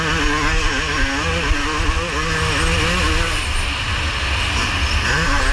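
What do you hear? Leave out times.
Yamaha YZ250 two-stroke motocross engine racing, its revs climbing and falling again and again as the rider works the throttle and gears, with wind rumbling on the on-board camera's microphone.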